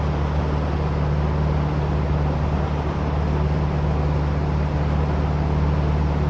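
Boat motor running steadily while the boat is under way, a constant low hum under a steady rushing noise.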